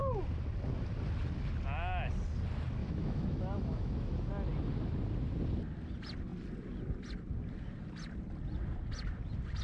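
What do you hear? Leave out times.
Wind rumbling on the microphone over the low, steady hum of a boat's outboard motor, with short voice calls now and then.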